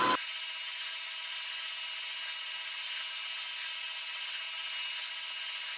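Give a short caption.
Milling machine running with an end mill cutting a slot in a metal plate.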